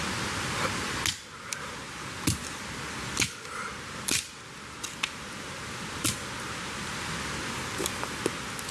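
A series of sharp knocks or clicks: five loud ones roughly a second apart, then several fainter ones near the end.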